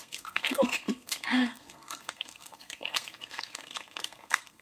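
Close-miked chewing and mouth sounds of gummy candy being eaten, with many small sticky clicks and a brief vocal sound about a second in.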